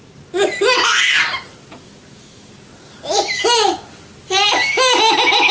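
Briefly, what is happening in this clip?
A baby laughing in five bursts of quick, high-pitched laughs.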